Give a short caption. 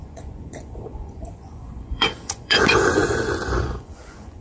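Two sharp clicks.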